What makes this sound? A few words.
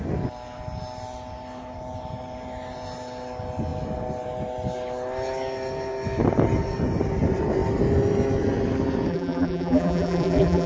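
model airplane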